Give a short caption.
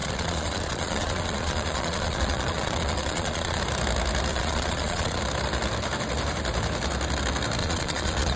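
Large race-car engines idling steadily and loudly, a low, uneven running with no revving.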